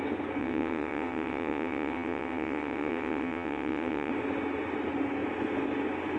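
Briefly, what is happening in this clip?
Tractor's diesel engine running steadily at one constant pitch, heard from inside the cab while it drives along a dirt track.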